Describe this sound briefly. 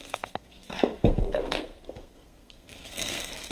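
Clear plastic bag crinkling and rustling in irregular spells as it is pulled off a boxed power tool, with a few knocks of hard plastic against the table.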